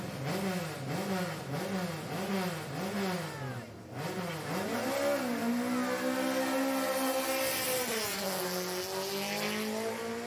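Rally car's engine at the start line, blipped up and down a little under twice a second, then brought up to high revs about four and a half seconds in and held there steadily for a few seconds before the revs drop.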